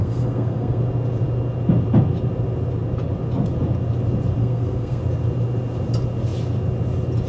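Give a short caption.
Cabin rumble of a Seibu 001 series Laview electric train slowing into a station platform: a steady low drone with a few short knocks from the running gear.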